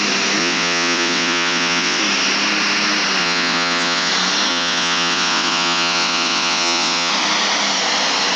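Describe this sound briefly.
Super stock pulling tractor's turbocharged engine running flat out under heavy load as it drags the weight-transfer sled down the track, a loud, wavering drone.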